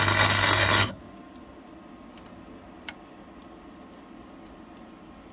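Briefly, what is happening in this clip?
Gasless flux-core MIG welder striking an arc to put a tack weld in a sheet-metal floor patch.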